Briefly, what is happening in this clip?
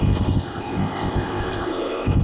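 Radio-controlled scale model Liebherr 944 excavator running.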